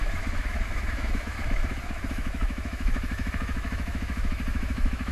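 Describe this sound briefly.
Single-cylinder four-stroke 450 dirt bike engine running at low revs with an even, rapid beat as it climbs over rocks.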